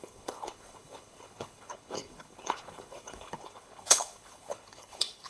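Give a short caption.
Close-miked chewing and lip smacking of a person eating chicken adobo and rice by hand, with many short, irregular wet clicks.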